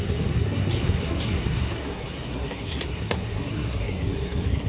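Steady low rumble of road traffic, with a few light clicks and taps from food being handled on the cutting board and plastic box.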